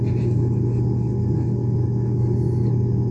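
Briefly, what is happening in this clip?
Steady low electrical hum in a small kitchen.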